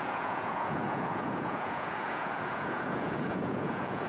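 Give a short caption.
Diesel semi trucks pulling trailers past at low speed, engines running with tyre noise on the pavement. The sound changes abruptly a few times where one clip cuts to the next.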